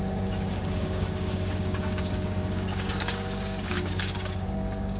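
Yanmar B37 mini excavator's diesel engine running steadily while working, with gravel scraping and rattling against the bucket about three to four seconds in.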